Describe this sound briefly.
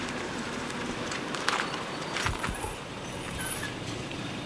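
Steady background noise of an outdoor forecourt.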